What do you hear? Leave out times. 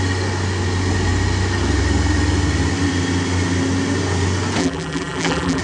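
Heavy diesel engines of a tracked excavator and a wheel loader working in mud and rock, the engine note rising and falling with the load, with a few sharp knocks.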